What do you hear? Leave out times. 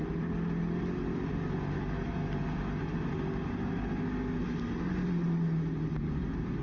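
Race car engine heard from inside its roll-caged cockpit, running loud and steady at low speed, its pitch drifting gently up and down.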